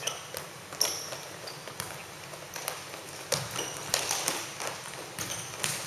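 Indoor futsal play: the ball being kicked and tapped on a plastic-tiled court, with a run of sharp knocks and short high squeaks from players' shoes on the floor.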